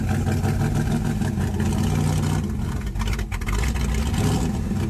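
Jeep's exposed engine running with the hood open, a steady loud note that dips briefly about three seconds in.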